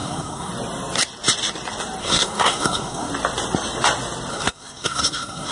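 Irregular sharp clicks and knocks, about half a dozen, over a steady background hiss; the loudest come about half a second in and near the end.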